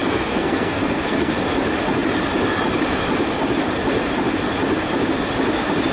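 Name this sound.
freight train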